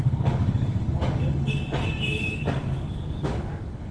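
Steel serving ladle clinking and scraping against a steel curry pot, a few sharp clinks close together in the first half and more near the end, over a steady low rumble of road traffic. A brief high-pitched ring sounds about two seconds in.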